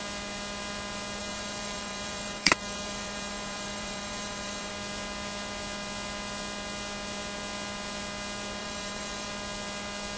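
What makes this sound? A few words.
computer mouse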